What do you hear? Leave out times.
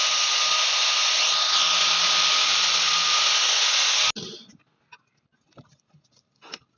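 Angle grinder with an abrasive disc grinding rust off an iron axe head clamped in a vise.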